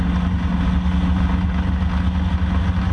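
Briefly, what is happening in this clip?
Motorcycle riding at a steady speed: the engine runs with a continuous low drone under steady road and wind noise.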